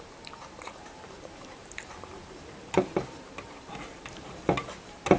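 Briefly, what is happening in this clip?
A person chewing food close to a clip-on microphone.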